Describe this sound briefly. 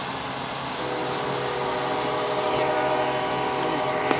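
EMD GP38-2 diesel locomotives passing at a grade crossing with a steady rumble.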